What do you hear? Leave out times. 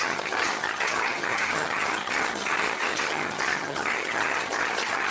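Audience applauding: dense, steady clapping that neither builds nor dies away.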